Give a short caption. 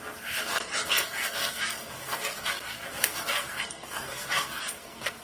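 A spatula stirring a thick, creamy canned-soup mixture in a nonstick skillet, making wet scraping and squishing strokes in an uneven rhythm.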